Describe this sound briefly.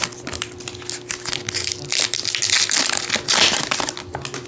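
Foil Pokémon booster pack wrappers being torn open and crinkled by hand, one pack after another, in repeated bursts of crackling, over a faint steady hum.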